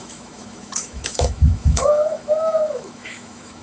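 Plastic toy dolls handled right against the microphone: a few sharp clicks and a low bump about a second in, then a brief two-part hummed vocal sound.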